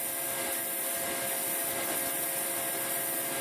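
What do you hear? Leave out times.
Belt grinder running steadily, its belt grinding the steel of a cut-down CO2 cylinder to clean up the cut edge and strip the paint.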